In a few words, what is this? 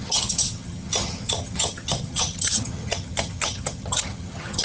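scissors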